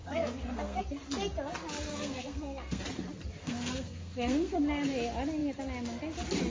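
Voices talking, children's among them, with no clear words, over a steady low rumble.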